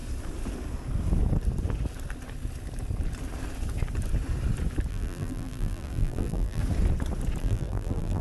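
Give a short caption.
Mountain bike descending a trail, heard from a bike- or rider-mounted action camera: wind buffets the microphone over a low rumble of tyres on dirt, with frequent knocks and rattles from the bike over rough ground.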